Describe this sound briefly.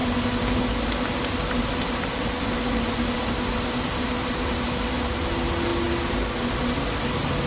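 Steady background hiss with a constant low hum, unchanging throughout.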